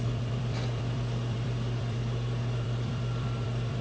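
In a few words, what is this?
electrical hum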